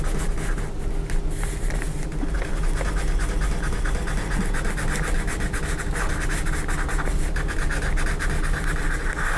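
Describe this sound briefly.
Wax crayon scribbling on paper in quick, continuous strokes: a steady scratchy rubbing.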